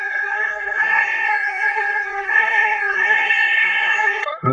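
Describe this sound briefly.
A cat yowling.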